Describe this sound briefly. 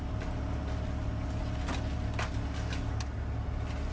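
Excavator's diesel engine running steadily under load as it works the demolition pile, with scattered sharp cracks and crunches of breaking wood debris.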